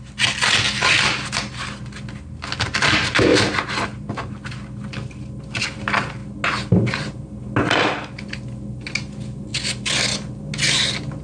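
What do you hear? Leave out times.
Vegetable prep on a wooden cutting board: irregular scraping strokes of a vegetable peeler stripping celery root and carrot, and a knife slicing through carrot and leek. A few sharp knocks of the blade on the board are heard.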